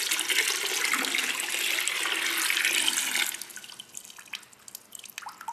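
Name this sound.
pouring water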